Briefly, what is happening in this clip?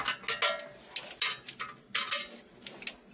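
A screwdriver scraping and clicking at the glued spider of an 18-inch loudspeaker and knocking against its frame: irregular scrapes and clicks.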